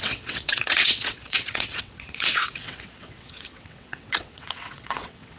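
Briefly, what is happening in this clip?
Glossy slime squeezed and pressed by hand.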